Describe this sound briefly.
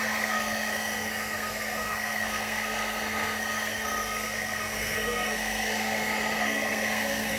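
Hair dryer running steadily while it dries a wet kitten's fur after a bath: a constant rush of air with an even motor whine.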